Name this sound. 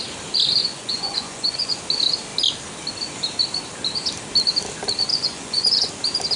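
chick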